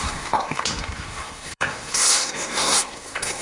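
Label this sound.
handling noise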